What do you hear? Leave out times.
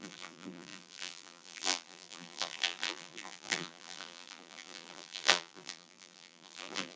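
Packing tape being ripped and cardboard flaps scraped and tugged as a cardboard box is torn open by hand: a string of short, sharp rips and rustles.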